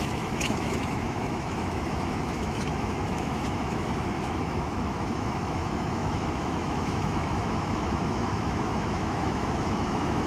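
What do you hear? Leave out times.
Bayliner 2655 cabin cruiser running across a river under power.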